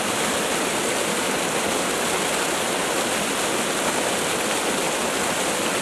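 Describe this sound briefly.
Waterfall.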